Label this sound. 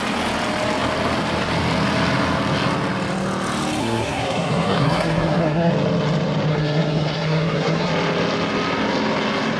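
race car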